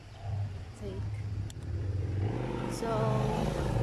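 A motor vehicle engine running close by, a low steady hum that grows louder about half a second in.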